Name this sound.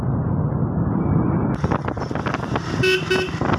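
motorcycle horn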